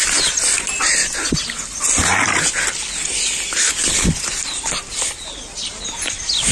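Two German Shepherds play-fighting, giving short, irregular vocal bursts; the loudest and longest comes about two and a half seconds in.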